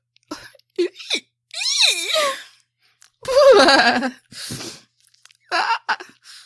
AS086508 disdain
voice of user AS086508
aversion, contempt, despisement, despite, despitefulness, disdain, disgust, female, human, loathing, repugnance, repulsion, revulsion, scorn, vocal, voice, woman, wordless